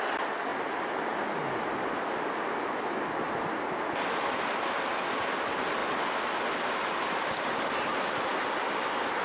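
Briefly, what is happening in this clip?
Steady rushing of river water at the bank, with its tone shifting abruptly a few times.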